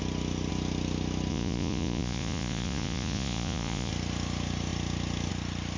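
Pressure washer running steadily as the boat's aluminum hull is washed, its motor drone mixed with the hiss of the spray. The sound shifts about two seconds in.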